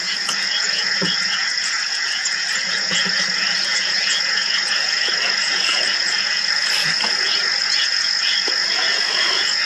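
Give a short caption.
Frogs croaking in wet grassland over a steady high-pitched trill.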